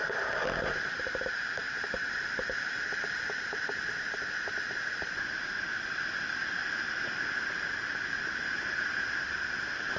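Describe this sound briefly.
River in flash flood, swollen water pouring over rapids.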